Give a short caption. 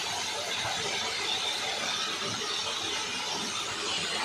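Chicken and vegetables sizzling steadily in a hot wok during a stir-fry.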